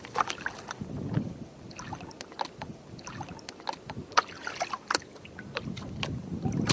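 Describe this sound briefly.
Sea water splashing and lapping.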